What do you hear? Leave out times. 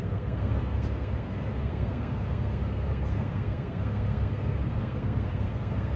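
Box fan running steadily at speed, its shaded-pole motor driving the blade set: a continuous rush of air over a low hum.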